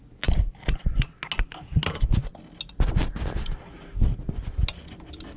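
A screwdriver prying at the plastic clip that holds the overload relay and start capacitor unit on a GE refrigerator's compressor: irregular clicks, knocks and scraping of metal on plastic.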